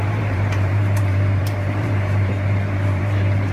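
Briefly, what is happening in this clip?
A loud, steady low hum with evenly spaced higher overtones, unbroken throughout, with a few faint clicks.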